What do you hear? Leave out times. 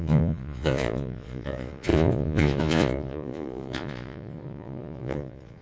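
Metal clunks and rattles from the hood of a 1949 Chevrolet 3100 pickup being released and pushed up with some effort.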